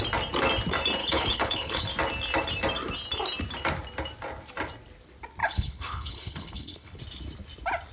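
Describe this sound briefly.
Maltese puppies playing and scuffling on soft bedding.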